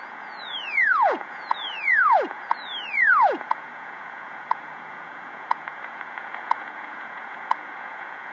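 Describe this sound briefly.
HamSCI ionospheric test signal received off a WWV shortwave time-signal broadcast.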